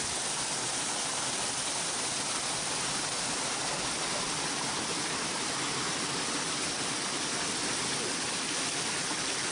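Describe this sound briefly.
Mountain stream cascading over rocks and small waterfalls: a steady, even rushing of water.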